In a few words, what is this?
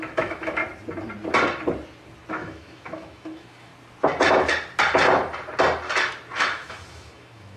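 pool balls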